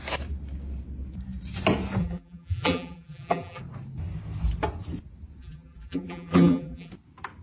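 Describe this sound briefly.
Kitchen sounds: clicks and knocks as a waffle-maker lid and utensils are handled, and water running from a tap into a removable water tank.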